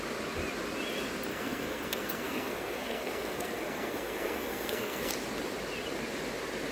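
Shallow stream running over stones, a steady rushing of water, with a single sharp click a little over four and a half seconds in.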